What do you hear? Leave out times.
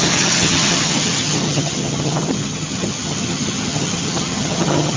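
Surf breaking and washing up a sand beach, with wind buffeting the microphone.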